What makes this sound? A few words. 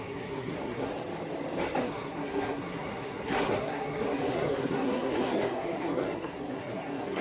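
train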